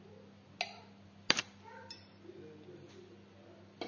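A metal spoon clinking against a non-stick pan while oil is spooned in: four short, sharp clinks with a brief high ring, spread over a few seconds.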